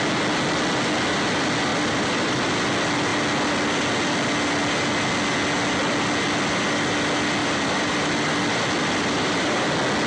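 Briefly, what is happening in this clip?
Bix3 FPV model plane's electric pusher motor and propeller running at steady cruise, heard from the onboard camera: a steady hum over a constant rush of air.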